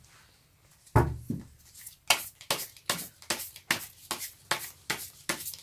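A deck of tarot cards being shuffled by hand: a low thump about a second in, then a run of crisp card slaps about three a second.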